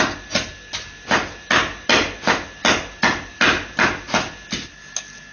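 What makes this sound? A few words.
knife chopping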